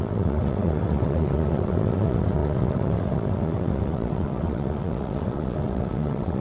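Heavy truck's diesel engine and road noise heard inside the cab while driving, a steady low drone.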